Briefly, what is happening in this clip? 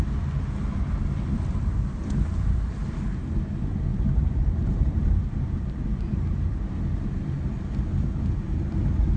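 Car driving along, heard from inside the cabin: a steady low rumble of engine and tyres on the road that rises and falls slightly.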